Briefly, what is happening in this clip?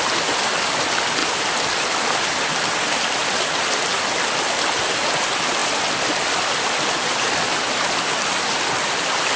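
A stream running steadily, a soft, even rush of water with no change throughout.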